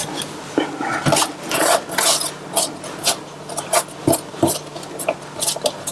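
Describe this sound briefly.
Irregular light clicks and taps of a dish and fingers against a stainless steel stockpot as small filled pasta squares are pushed off a floured sheet of pasta into the broth.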